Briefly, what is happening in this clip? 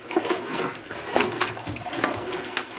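Water running from the bathtub faucet into a bucket, while clothes are swished by hand through soapy water in a 5-gallon plastic bucket.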